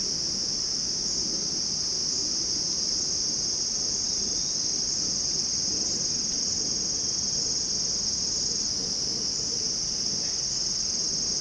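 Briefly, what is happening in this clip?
Insect chorus: a steady, high-pitched trilling that runs on without a break.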